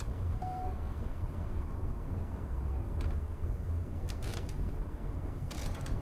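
A steady low rumble with a few sharp clicks scattered through it and a brief faint tone about half a second in.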